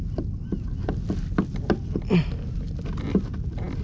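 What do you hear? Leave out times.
Handling a freshly landed halibut on a plastic kayak: scattered knocks and clicks of fish and tackle against the hull.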